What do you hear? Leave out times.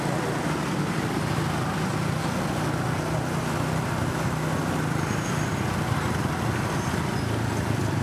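Small motorbike engine running steadily at low speed, with the hum of dense scooter and motorbike traffic around it.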